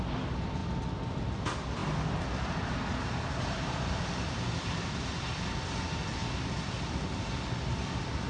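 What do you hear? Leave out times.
Ital Press panel press line running with a steady machinery noise and a thin whine.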